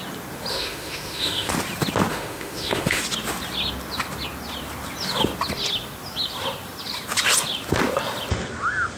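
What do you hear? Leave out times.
Foam training sabres smacking against each other in sparring.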